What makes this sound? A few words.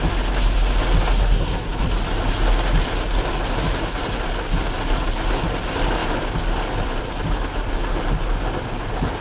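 rain on car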